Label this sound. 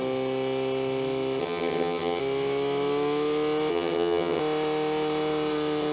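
fire pump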